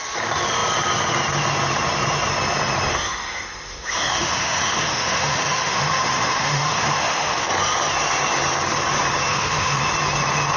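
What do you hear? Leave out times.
Craftsman 20V battery-powered six-inch chainsaw cutting into a tree trunk in three runs with short pauses between. The electric motor's whine settles slightly lower as the chain works through the wood.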